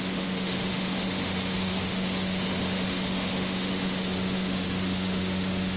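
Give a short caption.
Thruster T600N microlight's engine and propeller running steadily in flight, heard from the cockpit with a constant rush of wind.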